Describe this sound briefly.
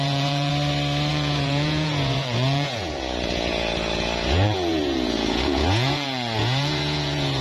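Stihl chainsaw cutting through a mahogany log, its engine revving up and dropping back repeatedly.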